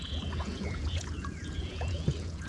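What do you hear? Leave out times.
Water splashing and trickling, with many small drips plopping into the water, over a steady low hum.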